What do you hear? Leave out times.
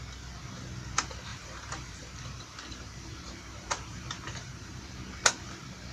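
Sparse light clicks of a small screwdriver and hard plastic as a screw is worked on the underside of a plastic toy boat: about six irregular clicks.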